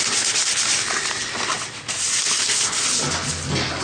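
Wad of old phone-book paper rubbed rapidly back and forth over a shellacked collagraph plate, wiping surface ink away during intaglio inking: a fast, dry, scratchy rubbing that eases off in the second half.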